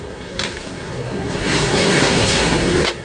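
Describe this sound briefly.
Metal spatula clanking and scraping against a steel wok as meat and vegetables are stir-fried in sauce.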